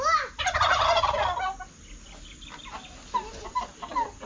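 A turkey gobbling: a short rising-and-falling call, then a rapid rattling gobble of about a second. A few short soft bird calls follow, and a sharp click near the end.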